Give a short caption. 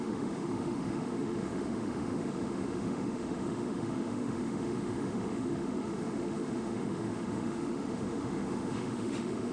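A propane forge burner runs steadily throughout.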